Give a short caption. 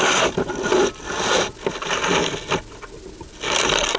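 Chimney inspection camera scraping and rubbing against the inside of the flue as it is moved along.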